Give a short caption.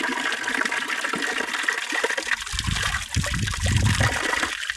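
Thin jet of spring water spouting from a spout in a tree trunk and splashing onto hands and ground.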